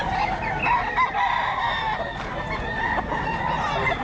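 Gamecock roosters crowing, long held calls one after another.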